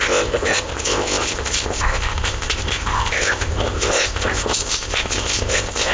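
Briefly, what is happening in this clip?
Close-miked eating sounds played at double speed: rapid wet chewing and smacking, along with hands squishing and mixing rice and curry, as a dense run of quick clicks.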